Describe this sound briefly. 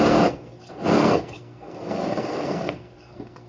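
Juki industrial high-speed sewing machine: its motor hums steadily while idling.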